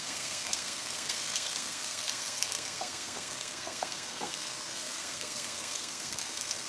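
Chopped red onions, curry leaves and chillies frying in hot oil in a frying pan while being stirred with a wooden spatula: a steady sizzle with small crackles. The sizzle cuts off suddenly near the end, leaving a fainter hiss.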